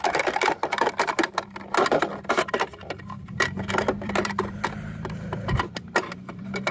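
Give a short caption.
Plastic toy garbage truck handled and pushed by hand: wheels scraping and rolling over pavement and dirt, with irregular clicks and clatter of its plastic parts.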